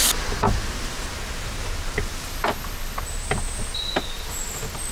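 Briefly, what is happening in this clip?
Scattered knocks, clicks and clunks of a camper van's kitchen cupboard being worked on and loosened for removal, with faint bird chirps in the background.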